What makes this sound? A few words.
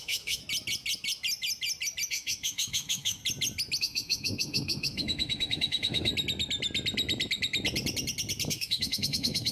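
songbird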